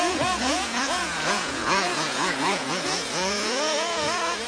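Several 1/8-scale nitro RC buggies with .21 glow engines racing. Their engines whine high and rev up and down quickly, over and over, through the turns.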